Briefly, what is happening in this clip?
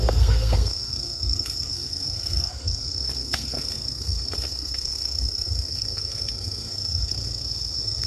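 Insect trilling steadily at a high pitch, with two brief breaks, over a low rumble.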